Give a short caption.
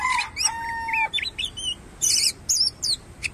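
Oriental magpie-robin singing a run of quick, varied chirps and whistles.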